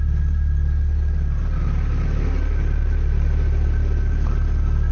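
A steady low rumble that holds at one level throughout, with no distinct events.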